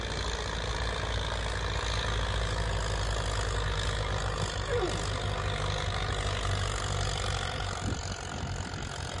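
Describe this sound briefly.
Farm tractor engines idling.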